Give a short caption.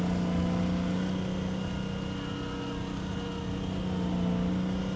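Tank's engine running as the tank drives, with a higher whine over it. The engine note dips and rises several times.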